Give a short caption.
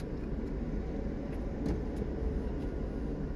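Steady low hum inside a parked car's cabin.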